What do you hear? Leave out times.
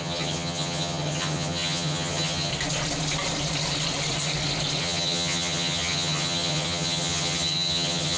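Eggs frying in hot oil in a stainless steel pan: a steady sizzle, with a metal spatula clicking and scraping against the pan now and then.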